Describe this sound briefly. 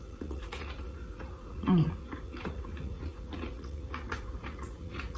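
Close-up chewing of a crunchy hard-shell taco: brittle bites crunching, with a busy run of small clicks and smacks from the mouth.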